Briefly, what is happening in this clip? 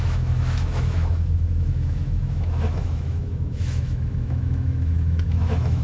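A steady low rumbling drone, with scattered short clicks and rustles over it.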